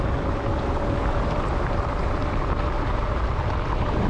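Wind rushing over the microphone as a mountain bike descends fast on an asphalt road, with a steady hum from the knobby tyres rolling on the tarmac that drops slightly in pitch near the end.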